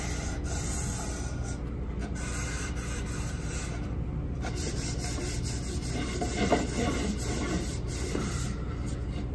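A rag rubbing paste wax onto a walnut picture frame: soft, steady cloth-on-wood rubbing, a little louder about six seconds in, over a low steady hum.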